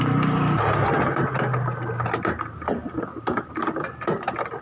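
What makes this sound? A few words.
printer parts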